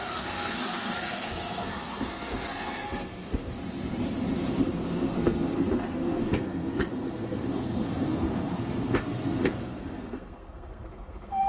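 GWR 5600-class 0-6-2T tank engine 5619 moving off with a loud hiss of steam, then its coaches rolling past with sharp clicks over the rail joints. After a sudden drop in sound, a distant steam whistle blows about 11.5 seconds in: a short note, then a longer, fainter one.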